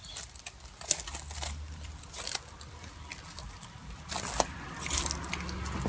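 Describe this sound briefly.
Footsteps crunching on gravel at a slow walk, in irregular crunches and clicks.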